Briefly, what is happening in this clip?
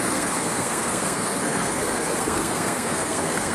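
Fast river current rushing and churning white as it pours over a concrete edge, the river running high after rains.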